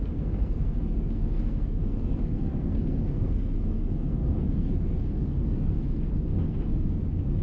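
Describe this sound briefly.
Airbus A320 jet engines at takeoff thrust, heard from inside the cabin: a loud, steady rumble and rush of air as the aircraft lifts off and climbs away.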